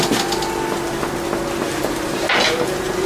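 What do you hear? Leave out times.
Light taps and scrapes of a palette knife laying thick oil paint.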